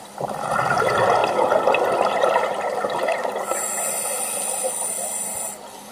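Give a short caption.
Scuba diver breathing through a regulator, heard underwater through the camera housing.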